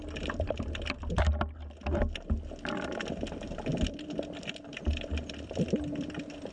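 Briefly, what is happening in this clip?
Underwater sound picked up by a GoPro in its waterproof housing: muffled water noise with a dense, steady crackle of small clicks.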